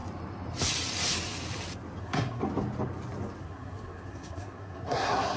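Kitchen handling noises: a scraping rub about half a second in, then a sharp click and a few small knocks, and near the end another scrape as a metal baking tray slides out on the rack of a countertop oven.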